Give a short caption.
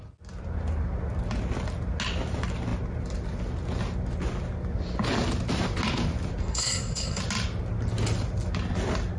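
Scattered light metallic clicks and taps as steel tent-stove parts and pipes are handled.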